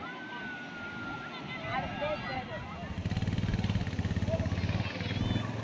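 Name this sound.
quad bike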